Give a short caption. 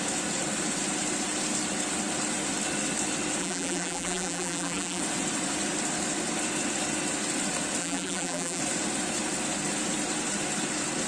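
Chicken-wing and potato curry simmering in a frying pan: a steady bubbling sizzle.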